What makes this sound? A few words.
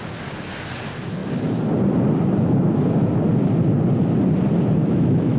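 wind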